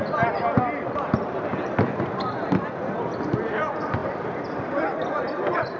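A basketball dribbled on a hardwood court: a string of sharp bounces about every half second to second, the players' voices around it.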